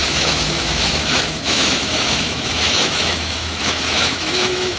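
Soft rustling of a plastic bag and toys being handled, with a few light crinkles over a steady low hum.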